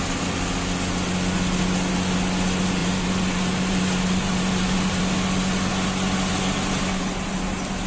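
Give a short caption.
Bus engine running and road noise heard inside the cabin while the bus drives along, a steady hum with the engine note shifting in pitch a few times.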